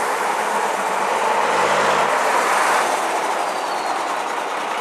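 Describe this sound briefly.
Heavy diesel buses and a coach driving past close by, engines running as they pull away.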